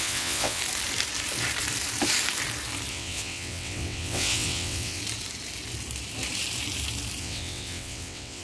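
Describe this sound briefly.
Pieces of rohu fish sizzling as they shallow-fry in oil in a flat pan, with scattered clicks and scrapes of a metal spatula as they are turned and lifted out.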